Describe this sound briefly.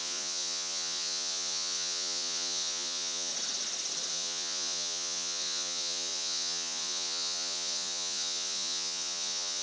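A steady chorus of insects in a rice field on a late-summer evening: an even, high shrill with no pauses, over a faint outdoor hiss.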